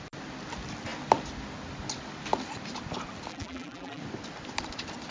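A sauce packet squeezed out over instant cup noodles, then a plastic fork stirring the sauced noodles, with soft scattered clicks and scrapes against the cup.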